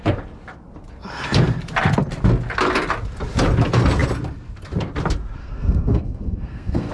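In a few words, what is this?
items loading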